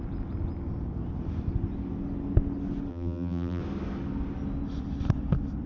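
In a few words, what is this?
road traffic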